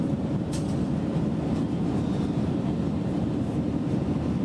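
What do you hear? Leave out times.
Cabin noise inside an Airbus A319 climbing out after takeoff: a steady, deep roar of the engines and rushing air.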